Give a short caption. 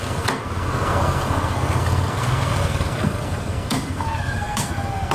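Meat cleaver chopping smoked beef on a thick round wooden chopping block.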